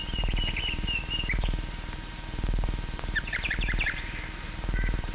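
Birds chirping, with a quick trill about three seconds in. Under them a low, rattling pulse repeats about once a second.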